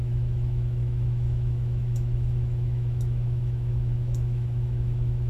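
Steady low hum with no speech, broken by a few faint clicks that fit keyboard keys being pressed.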